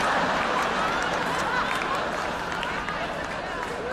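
A large audience laughing together, loudest at the start and slowly dying down.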